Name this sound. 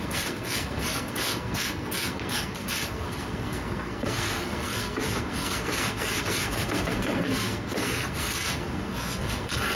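wood rubbing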